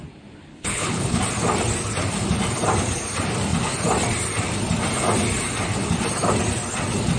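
Vertical form-fill-seal pillow-pouch packing machine running, a steady mechanical clatter and hiss with a stroke repeating a little under twice a second. It starts abruptly just under a second in.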